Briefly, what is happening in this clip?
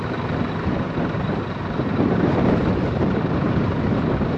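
Strong, gusty wind rushing and buffeting against the microphone in a steady, fluctuating rumble.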